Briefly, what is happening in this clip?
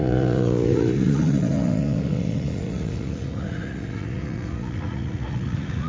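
Small flat-track dirt bike engines running hard around the dirt oval.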